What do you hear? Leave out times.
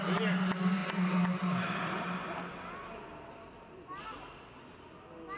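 Badminton rally on an indoor court.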